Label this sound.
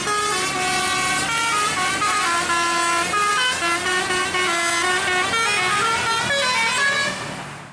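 bus horn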